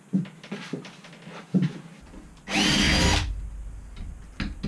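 A cordless drill runs once, for under a second, into a plywood board, its whine rising and then falling in pitch. Before and after it come a few sharp knocks of the board and tools being handled.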